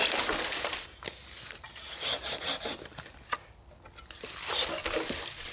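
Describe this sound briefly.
Hand pruning saw cutting through thin wooden poles and logs with quick back-and-forth rasping strokes, in several bouts separated by short pauses.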